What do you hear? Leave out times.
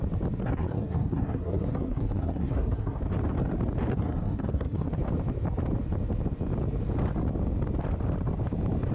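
Wind buffeting the microphone of a moving motorcycle: a loud, steady rush with the motorcycle's running mixed underneath.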